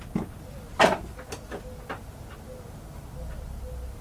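Small tools and metal parts clicking and knocking while screws are worked on a nitro RC engine's pull-start. There is one sharper knock about a second in, followed by a few lighter clicks.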